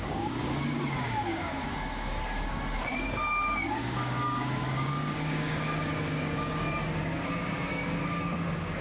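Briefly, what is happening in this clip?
Front loader's diesel engine revving as it scoops and lifts snow.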